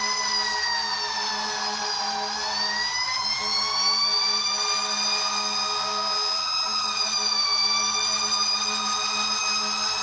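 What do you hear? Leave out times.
Fire engine siren wailing, its pitch rising and falling slowly, over the truck's steady engine drone.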